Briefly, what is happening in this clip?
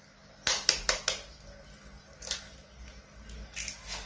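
Eggs being cracked open with a fork over a ceramic bowl: a few sharp taps and cracks of eggshell.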